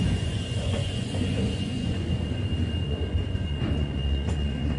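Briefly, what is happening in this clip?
Container freight train's wagons rolling past close by: a steady rumble of wheels on the rails with a continuous high squeal from the wheels.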